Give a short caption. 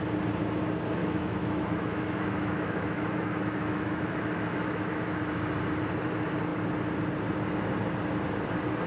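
Tractor engine idling steadily at constant speed, with a few light clinks over it.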